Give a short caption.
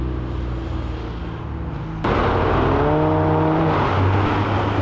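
Several cars' engines revving as they accelerate away on a street, each rev rising and falling in pitch through the gears.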